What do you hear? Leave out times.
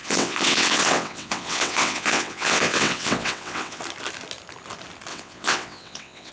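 Black plastic packaging crinkling and rustling as hands unwrap a parcel.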